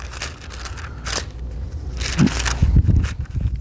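Thin Bible pages being leafed through and turned close to the microphone, rustling and crackling in irregular strokes, with a few low handling thumps about three seconds in.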